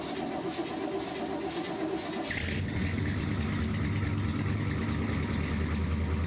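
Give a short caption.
1980 Chevrolet Cheyenne's original 454 big-block V8 being cranked by the starter in an 18-degree cold start after sitting untouched for a couple of months.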